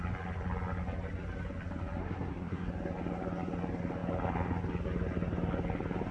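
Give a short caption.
Military utility helicopter approaching in flight: a steady low rotor and turbine rumble that grows louder as it comes closer.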